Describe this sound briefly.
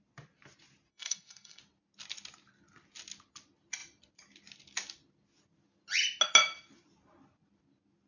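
Metal spring-lever ice cream scoop scraping through cookie dough against a glass bowl in a run of short scrapes.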